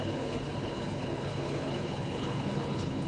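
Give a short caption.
Traction elevator car travelling down its shaft.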